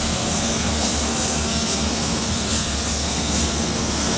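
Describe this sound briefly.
Gravity-feed paint spray gun spraying metallic base coat: a loud, steady hiss of atomising air and paint.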